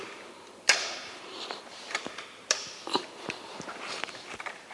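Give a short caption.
Tripod leg flip-lock latches being snapped open and shut, with the metal leg sections sliding.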